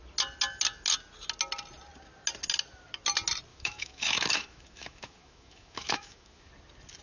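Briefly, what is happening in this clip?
An old car alternator being taken apart by hand: metal clinks and knocks as it is handled and set down, with several short runs of a cordless drill.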